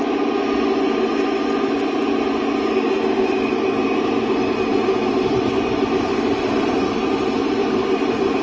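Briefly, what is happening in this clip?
Golf cart driving slowly at a steady speed, its motor running with an even hum.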